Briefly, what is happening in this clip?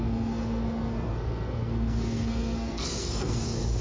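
Hankyu train's air-operated double sliding doors closing.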